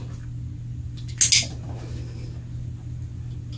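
A dog-training clicker clicking once, a short sharp click about one and a half seconds in, marking the dog's acceptance of being touched in handling training. A faint steady low hum runs underneath.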